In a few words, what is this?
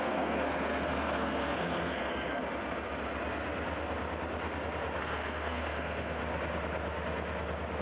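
diesel locomotive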